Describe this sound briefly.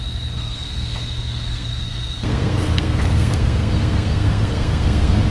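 Steady hiss with a low rumble and a faint hum: the static of a broken-up live feed.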